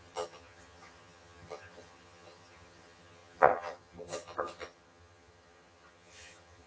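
A few sharp knocks and clicks, with a quick cluster of several about three seconds in.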